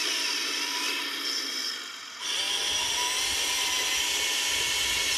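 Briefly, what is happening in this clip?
Electric drive motors and gearboxes of an RC model Liebherr LR 634 crawler loader whining as it tracks and works its lift arm, the pitch wavering up and down.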